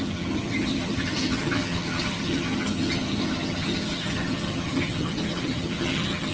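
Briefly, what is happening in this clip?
Steady trickle of running water over a low, even electrical hum, as of aquarium filters and pumps running.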